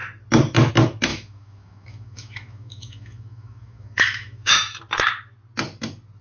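Eggs being knocked against the rim of an earthenware dish to crack their shells: a quick run of about five sharp knocks, then after a pause another cluster of sharp knocks about four seconds in.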